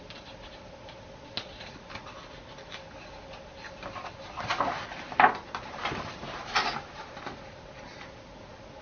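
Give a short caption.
A hardcover picture book being handled and a page turned: rustling of paper and light knocks of the book.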